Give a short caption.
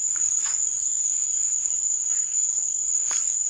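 A steady, high-pitched insect chorus: one unbroken shrill tone that does not waver, with a few faint soft rustles now and then.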